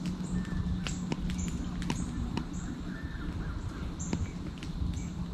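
Woodland riverbank at dawn: short, high, thin bird call notes repeating every second or so, scattered sharp ticks and taps, and a low steady hum underneath.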